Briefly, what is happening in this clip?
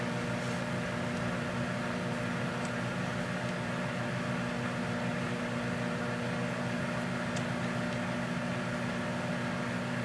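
Proctor Silex countertop microwave oven running with a steady hum.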